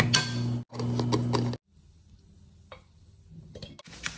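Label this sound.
frying bacon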